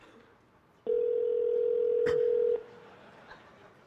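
Ringback tone of an outgoing call on the original iPhone, the sound of the number ringing at the other end: one steady ring tone of a little under two seconds, starting about a second in, with a short click partway through.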